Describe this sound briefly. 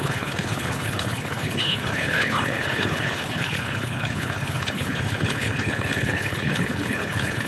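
Hooves of a pair of running bullocks clattering on asphalt as they pull a cart, over the steady running of motorcycle engines.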